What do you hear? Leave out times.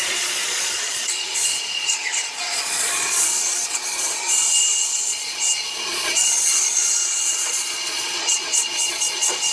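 Band saw cutting a curve through a thick block of softwood: the steady hiss of the blade in the wood over the machine's running hum.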